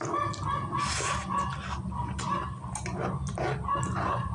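Close-up eating sounds of fried instant noodles: wet chewing and lip-smacking, with a fork repeatedly clicking and scraping on a tray as the last noodles are gathered.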